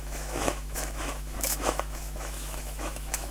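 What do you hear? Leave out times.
A person biting and chewing crumbly purple pastries close to a lapel microphone, a steady run of sharp, wet crunches with a few louder bites, over a low steady hum.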